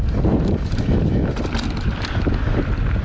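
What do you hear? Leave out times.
Wind buffeting an action camera's microphone over the clatter and knocks of an electric mountain bike (a 2020 Specialized Turbo Levo) rolling fast over a rocky dirt trail.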